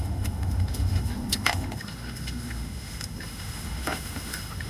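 Steady low rumble of a car cabin on the road, with scattered light clicks of chopsticks against a plastic food container and someone chewing.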